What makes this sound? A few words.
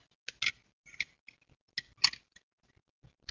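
date stamp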